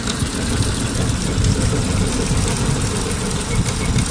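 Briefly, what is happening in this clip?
Multi-needle computerized embroidery machine running and stitching.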